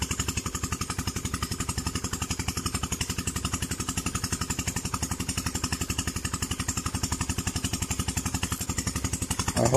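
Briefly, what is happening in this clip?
A small engine runs steadily in the background, a continuous pulsing drone.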